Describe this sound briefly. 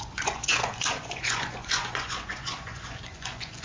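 A dog crunching and chewing dry twisted pasta snacks.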